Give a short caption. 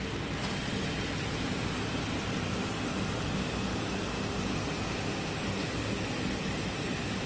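2013 Chrysler Town & Country's 3.6-litre Pentastar V6 idling steadily.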